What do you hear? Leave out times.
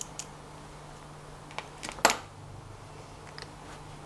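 Small metallic clicks and taps from a brass pin-tumbler lock cylinder being taken apart in a vise with needle-nose pliers.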